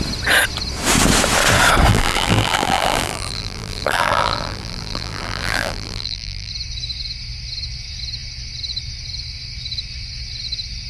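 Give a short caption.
Crickets chirring steadily at night.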